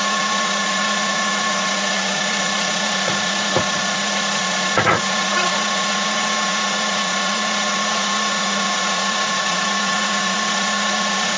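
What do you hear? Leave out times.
Felder FB501 bandsaw running and ripping a long blue cedar beam lengthwise: a steady machine whine and hum.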